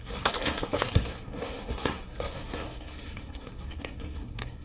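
Crinkling and rustling of a thin plastic card sleeve, with many small ticks, as a trading card is handled by gloved fingers and slid into the sleeve.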